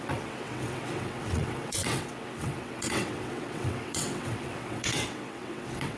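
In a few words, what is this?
spoon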